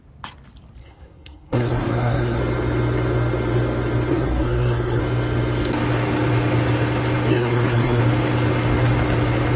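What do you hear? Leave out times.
A few faint clicks and taps of handling.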